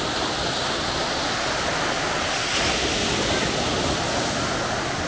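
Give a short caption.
Small waves breaking and washing up a sandy beach in a steady rush of surf, with wind buffeting the microphone.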